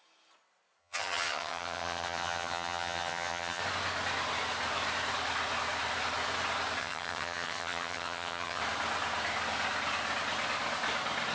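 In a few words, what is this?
motorcycle engine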